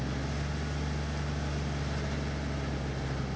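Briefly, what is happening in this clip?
Yanmar EF 393T four-wheel tractor's diesel engine running steadily under load while pulling a rotary tiller through flooded paddy mud.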